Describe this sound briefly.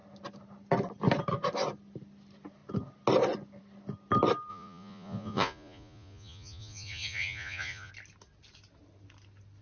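A kitchen knife chopping food on a cutting board.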